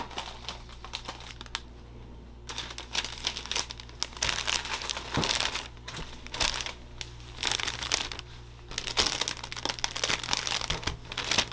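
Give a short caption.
Clear plastic bakery bags crinkling and rustling in uneven spurts as bagels are slipped into them and handled.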